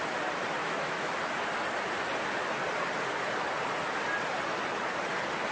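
Fast-flowing floodwater rushing through a street: a loud, steady rush of water.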